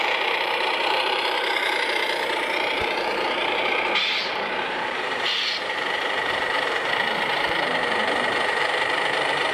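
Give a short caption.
Radio-controlled scale MAN TGA heavy-haulage truck running. It gives a steady, engine-like mechanical drone with held whining tones that dips briefly a few times.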